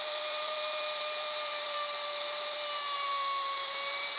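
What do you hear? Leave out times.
Hand-held electric wood router running at full speed and cutting the background of a relief carving in a wooden panel: a steady high motor whine whose pitch dips slightly a few times as the bit is pushed through the wood.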